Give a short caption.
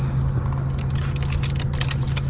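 Steady low hum in a car cabin.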